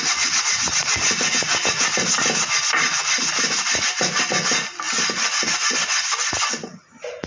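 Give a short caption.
A scrubber rubbing hard over a metal dosa tawa coated in toothpaste, in quick back-and-forth scraping strokes, scouring off burnt-on black residue.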